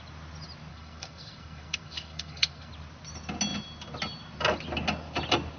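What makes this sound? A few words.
hand tools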